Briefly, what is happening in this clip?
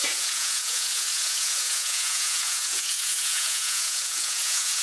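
Flour-coated torpedo scad frying in hot oil in a non-stick pan: a steady sizzling hiss, with a few brief knocks and scrapes of a spatula against the pan as the fish are worked.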